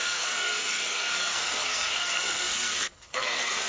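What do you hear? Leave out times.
DeWalt rotary polisher running steadily with a foam pad pressed on car paint, a steady motor whine over the pad's rubbing.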